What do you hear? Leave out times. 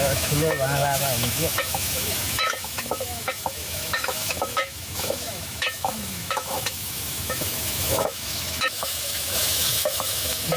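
A metal ladle stirring and scraping a pot of potato curry cooking over a wood fire: frequent clinks and knocks against the pot over a steady sizzle.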